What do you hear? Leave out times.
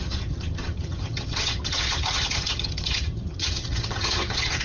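Foil wrapper of a Panini Optic trading card pack being torn open and crinkled by hand, in several short crackling bursts.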